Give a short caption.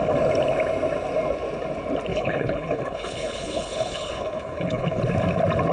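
Scuba diver breathing through a regulator underwater.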